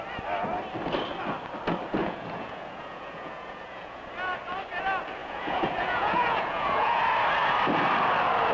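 Arena crowd at a professional wrestling match: a steady noise of many voices with scattered shouts, swelling louder over the second half. It is heard through an old 16 mm optical film soundtrack.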